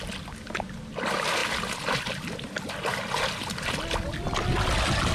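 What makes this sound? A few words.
splashing water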